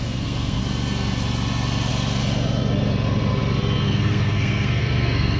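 Dixon zero-turn mower's engine running under load while mowing, getting louder as the mower drives up and passes close by about halfway through.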